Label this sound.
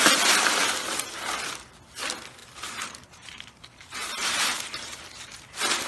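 ice cubes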